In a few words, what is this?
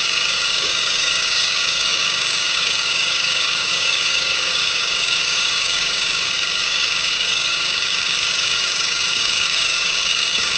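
engine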